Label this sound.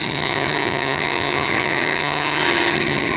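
motorcycle engine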